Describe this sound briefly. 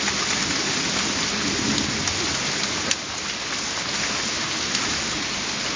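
Sleet (ice pellets) falling steadily on a wooden deck and railing: a dense hiss of fine ticks with a few sharper clicks.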